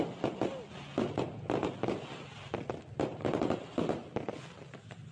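An aerial fireworks display with shells bursting overhead: a rapid, uneven string of sharp bangs and cracks, about two or three a second.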